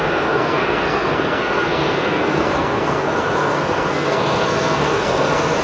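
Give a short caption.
Airbus A320-214's CFM56-5B turbofan engines running at low taxi power as the airliner taxis: a steady jet engine noise with a few faint held tones.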